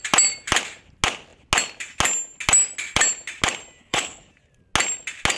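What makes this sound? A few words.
gunshots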